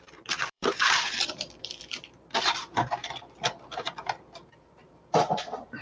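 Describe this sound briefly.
Cardboard trading-card blaster box being torn open and its wrapped packs pulled out: scattered crinkles, rips and clicks of cardboard and plastic wrap, in short bursts.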